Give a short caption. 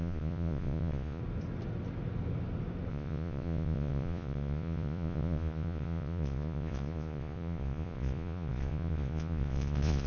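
A Land Rover heard from inside the cabin as it creeps down a snowy lane under hill descent control, its engine a steady low hum over the tyre noise. A few short buzzing bursts come from the ABS and traction control working the brakes on the snow.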